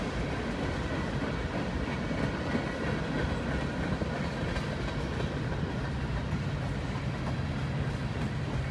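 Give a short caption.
Freight cars of a long manifest train rolling past, wheels running over the rail with a steady clatter.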